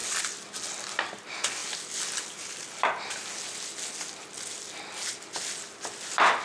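Seitan dough wrapped in plastic wrap being rolled and pressed with a wooden rolling pin on a plastic cutting board: soft crinkling of the wrap, with three sharp knocks about two seconds apart, the last near the end the loudest.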